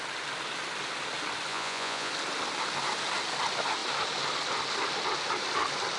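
Small backyard rock waterfall, a steady rush and splash of falling water, with a quick irregular patter over it in the middle few seconds.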